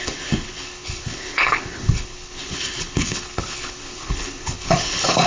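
Scattered light knocks and taps of a knife and a wooden rolling pin on a floured countertop as pie dough is trimmed and rolled up onto the pin, over a faint steady hum.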